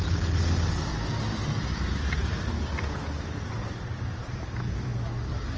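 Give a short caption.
Road traffic noise, a steady low rumble, with people's voices mixed in.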